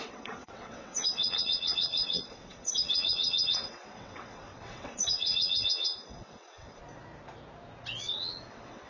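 European goldfinch singing: three rapid trilled phrases of about a second each, with short pauses between them, then a single short rising call near the end.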